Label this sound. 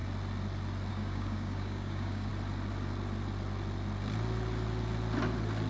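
skid steer engine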